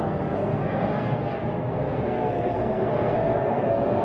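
Outboard engines of several Formula 1 tunnel-hull racing boats running at high revs, heard together as a steady drone of overlapping, slightly wavering engine notes.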